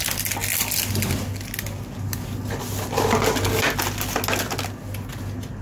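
Plastic snack wrapper crinkling in several short bursts, over a low steady hum.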